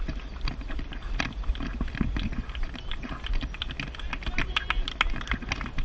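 Quick, irregular clicking and rattling from running on a paved path while pushing a Thule jogging stroller: footfalls and the stroller's frame and wheels, over a steady low rumble of wind on the microphone.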